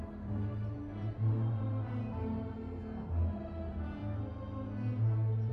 Behind the main stge of the Cluj City festivial Cilele 2014.
The sound of a traditional folklore band playing.
international city scapes - field recordings and social ambiences
Cluj-Napoca, Romania